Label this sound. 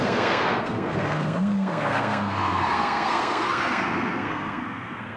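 engine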